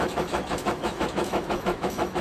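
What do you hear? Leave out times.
Small narrow-gauge steam locomotive under way, heard from its cab: a steady, fast, even rhythm of exhaust beats and running gear.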